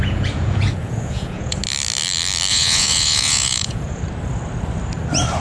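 A loud, high-pitched insect buzz lasting about two seconds. It starts about one and a half seconds in and cuts off abruptly, with birds chirping faintly around it.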